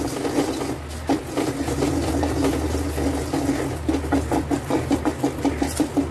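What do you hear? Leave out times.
Wooden spatula clicking and scraping against an aluminium kadai while curry leaves are dry-roasted: a fast, irregular run of sharp clicks over a low steady hum.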